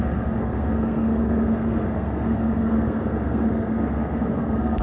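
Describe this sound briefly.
Steady low hum of a running computer.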